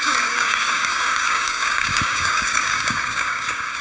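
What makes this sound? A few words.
applause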